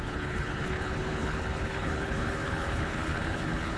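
TVS Apache RTR 160 4V's single-cylinder engine pulling at full throttle near top speed, its note held nearly steady as the bike climbs past 100 km/h. Heavy wind rush is on the mic.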